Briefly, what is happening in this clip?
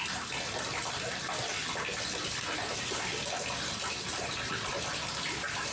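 Water running steadily through a small acrylic river flow model at 1.65 litres per minute, a constant trickling, splashing flow.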